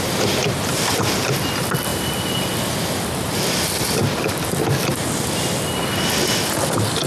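Backpack pump sprayer misting green wood end sealer onto board ends: a faint thin hiss twice, each for about a second, with scattered light clicks and crunches, over a steady low background noise.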